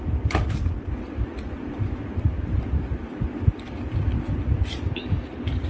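Small cardboard box being opened by hand: the sleeve slid off and the inner paperboard tray unfolded, with scrapes and a few light clicks of card, two of them about half a second in, over a steady low fan hum.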